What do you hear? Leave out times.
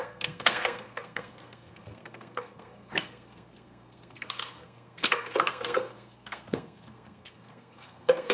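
Empty plastic water bottle crackling and clattering on a hardwood floor as a puppy bites, paws and pounces on it, in bursts of rapid clicks with short pauses between.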